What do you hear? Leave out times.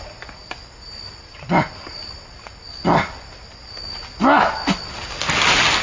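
A man making harsh, guttural growls.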